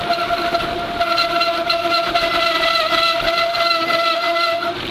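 Bicycle disc brakes howling under steady braking: one sustained pitched tone with overtones that wavers slightly and cuts out near the end, over rolling tyre and wind noise. These are brakes the rider calls an embarrassment.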